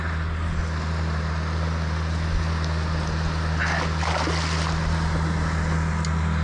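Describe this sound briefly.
Small boat's outboard motor idling steadily with a low hum.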